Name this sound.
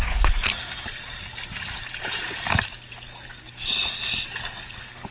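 water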